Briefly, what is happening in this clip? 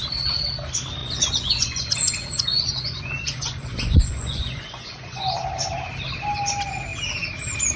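A mixed flock of aviary canaries and finches chirping and calling, many short high tweets and trills overlapping.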